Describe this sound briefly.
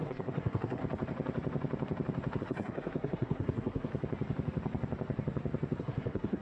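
Boeing CH-47 Chinook tandem-rotor helicopter hovering low overhead, its rotor blades beating in a loud, rapid, steady chop.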